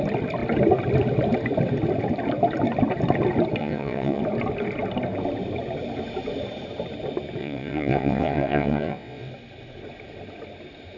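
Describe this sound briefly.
Scuba regulator breathing heard underwater.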